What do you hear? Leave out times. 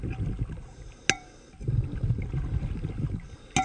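Diver's regulator breathing underwater.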